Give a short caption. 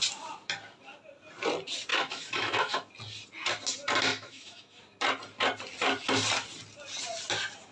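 Scissors cutting through a paper sewing pattern in runs of quick, closely spaced snips, with short pauses between the runs.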